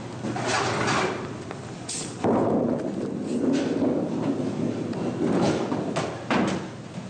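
A candlepin bowling ball is released onto the wooden lane with a knock, rolls with a steady rumble for about four seconds and ends with sharp thuds at the far end, knocking down no pins.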